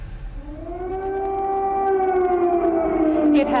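Air-raid siren winding up from about half a second in, then holding a steady wail that sags slightly in pitch near the end, when a newscaster's voice comes in.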